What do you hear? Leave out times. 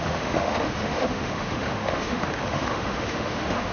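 UD Quester tanker truck's diesel engine running steadily as the truck crawls slowly forward over a muddy dirt road.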